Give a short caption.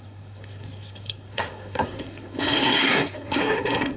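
Clicks and a scraping rub of Ethernet cables and a small plastic cable tester being handled and plugged in on a desk.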